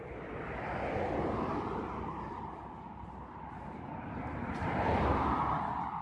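Cars driving past on an asphalt road, one after another: a rush of tyre and engine noise swells about a second in and fades, then a second, louder pass-by comes near the end as a sedan goes by and pulls away.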